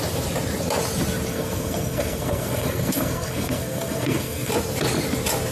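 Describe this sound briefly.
Hard plastic toolboxes being handled.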